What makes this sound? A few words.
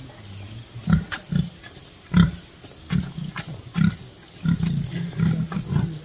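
pig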